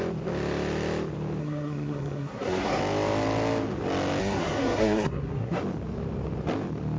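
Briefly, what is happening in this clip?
KTM 1290 Super Duke's 75-degree V-twin, with a deep sound. It first pulls hard through the gears, pitch rising between quick shifts.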